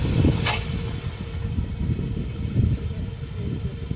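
Low rumble of a car's engine and tyres as the car drives forward off a pair of test rollers, with one sharp click under a second in. The sound slowly fades.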